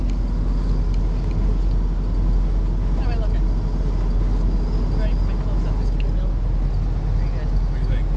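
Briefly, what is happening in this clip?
Steady engine and road drone of a vintage car under way, heard from inside its cabin.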